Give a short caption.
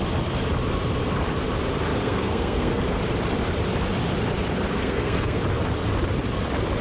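Racing go-kart engine running at speed.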